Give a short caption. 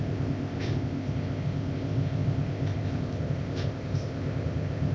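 Phoenix Modular traction elevator: a steady low hum inside the car as the doors close and it travels between floors, with a few light clicks.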